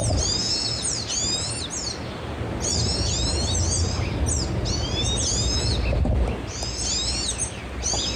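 Songbirds singing: repeated phrases of quick, high, downward-sliding chirps, faint, over a low rumble, with a brief thump about five and a half seconds in.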